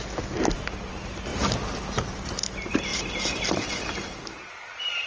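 Footsteps crunching through leaf litter on a forest trail, an uneven run of steps and knocks. A songbird calls briefly about two and a half seconds in, and the steps fall away near the end.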